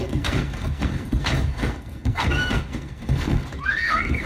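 Children bouncing on a wet trampoline: the mat thumps with each landing, about two a second. A child squeals briefly midway and again near the end.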